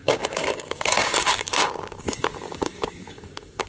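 A cardboard Minecraft Chest Series blind box being pried at by hand, with a run of crinkling and sharp cardboard clicks that is densest in the first two seconds and thins out afterwards. The box does not open this way.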